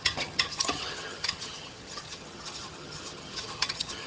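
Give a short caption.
Light metal clicks and scrapes as a sheet-metal edge guide is fitted onto a trim router's base and its clamping screw is turned tight. The clicks come irregularly.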